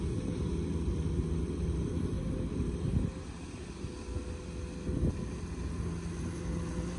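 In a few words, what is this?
excavator engine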